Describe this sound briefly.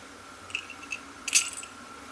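Beyblade Burst top parts (layer, forge disc and driver) clicking and ticking as they are fitted together by hand.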